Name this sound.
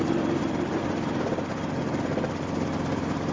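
helicopter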